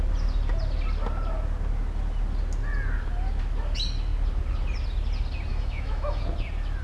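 Birds chirping: many short, falling calls scattered throughout, with a sharper call about four seconds in, over a low steady rumble.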